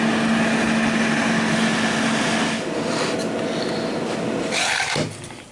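Countertop air fryer oven running, its fan giving a steady hum whose low tone drops out about halfway through. A sharp knock comes just before the end, and the running noise stops after it.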